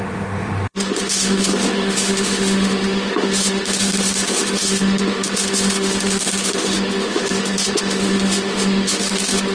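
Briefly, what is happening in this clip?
Kraft-paper cones and foil-wrapped chocolates being handled and set down: irregular crinkling, rustling and light tapping, over a steady low hum.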